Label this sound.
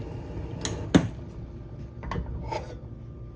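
dishes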